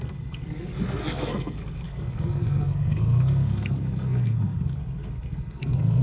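A 1/10-scale RC crawler's brushed 550 electric motor and gear drivetrain whining, its pitch rising and falling with the throttle, quieter in the middle and picking up again near the end. A short rush of noise comes about a second in.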